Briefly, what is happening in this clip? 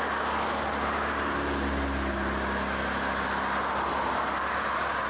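ZiU-683B articulated trolleybus driving past close by: the whine of its electric traction motor rises in pitch as it speeds up, over tyre and road noise.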